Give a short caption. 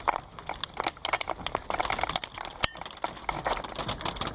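Airsoft gunfire: dense, irregular sharp clicks and cracks, some coming in quick runs like short bursts.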